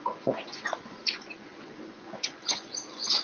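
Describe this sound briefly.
Close-miked eating sounds of a man chewing a mouthful of rice and curry.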